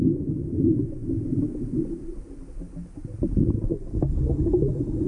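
Muffled underwater rumble picked up by a GoPro inside its waterproof housing during a scuba dive, with a few soft knocks about two and a half to four and a half seconds in.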